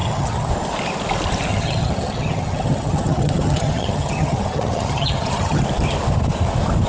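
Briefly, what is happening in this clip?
Small waves washing in on the shore.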